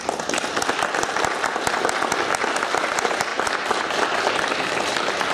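Audience applauding, starting a moment in and thinning out near the end.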